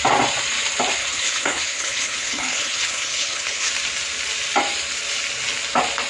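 Sliced vegetables sizzling as they stir-fry in a hot non-stick pan, with a steady hiss. A wooden spatula scrapes and knocks against the pan several times, a few near the start and a cluster towards the end.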